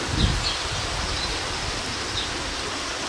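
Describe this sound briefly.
Outdoor field ambience.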